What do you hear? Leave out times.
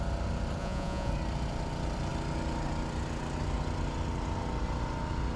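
A vehicle engine running steadily close by, a low rumble with a steady mechanical hum over street traffic noise.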